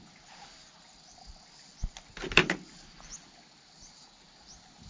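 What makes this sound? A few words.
fishing gear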